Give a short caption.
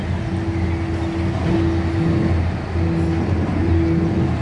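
A river passenger boat's engine running steadily, heard from the deck as a low hum.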